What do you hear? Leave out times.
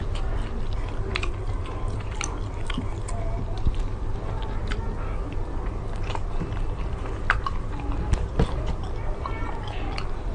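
A man chewing mouthfuls of rice and fish with sambal, close to the microphone, with many short sharp mouth clicks scattered throughout, over a steady low hum.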